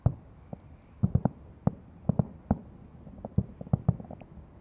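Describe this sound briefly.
Fireworks exploding: an irregular series of nearly twenty sharp bangs, several coming in quick clusters of two or three.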